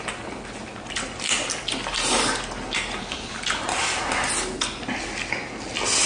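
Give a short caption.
Close-up eating sounds: wooden chopsticks clicking against porcelain bowls and the stew pan, with chewing between the clicks.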